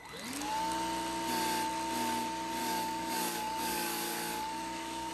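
Gtech AirRam K9 Mk2 cordless vacuum's single 100-watt motor and brush bar switched on, spinning up to a steady high whine with the bristles rubbing against the hinged front airlock wall, which the owner says bends and wears them. About four and a half seconds in it is switched off and winds down.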